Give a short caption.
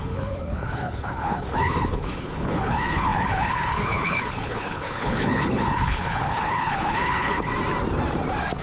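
Stark Varg electric dirt bike riding at speed: the electric motor's whine wavers up and down in pitch with the throttle, over a steady rumble of tyres on a rocky, leaf-covered trail and wind on the microphone.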